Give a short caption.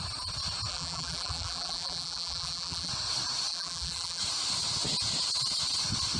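Static hiss from the Ghost Radio ghost-box app, with a steady high-pitched whine running through it.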